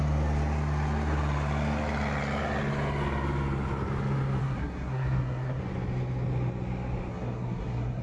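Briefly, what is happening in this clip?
Engine of a wheeled armored car running steadily as the vehicle drives along and away, with a deep, even engine note.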